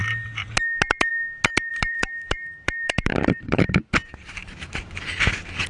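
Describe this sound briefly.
A GoPro action camera taking a hit and tumbling on asphalt, heard through its own microphone.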